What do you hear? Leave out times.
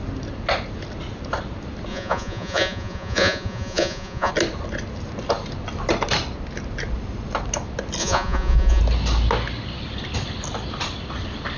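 Irregular clinks and knocks of metal hand tools and parts being handled during motorcycle workshop work.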